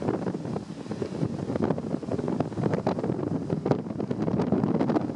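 Strong gale-force wind buffeting the microphone in rapid, irregular gusts, a dense rumbling noise with no letup.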